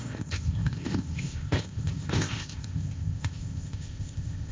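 A hoe chopping into damp soil: a few dull thuds about half a second to a second apart, over a steady low rumble.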